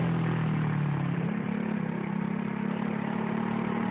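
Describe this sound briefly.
Motorcycle engine running under way, its pitch rising and falling with throttle and gear changes over a steady rush of road and wind noise.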